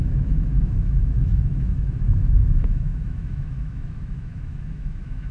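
Thunder rumbling low and long, swelling about two and a half seconds in and then dying away.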